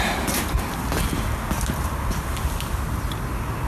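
A few faint, irregular footsteps on paving slabs over a quiet background.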